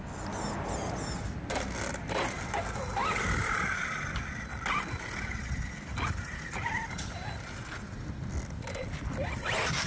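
Arrma Typhon TLR Tuned 1/8 RC buggy, its 1650 kV brushless motor on a Max6 160 A system, driving on asphalt. About three seconds in, the motor and drivetrain whine rises in pitch, holds for several seconds, then fades. Sharp clicks and knocks from the buggy's tyres and chassis come through it.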